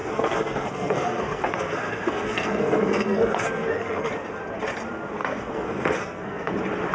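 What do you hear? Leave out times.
Steel passenger coaches rolling past close by, their wheels rumbling on the rail with a run of sharp, irregular clicks and knocks as the trucks cross rail joints.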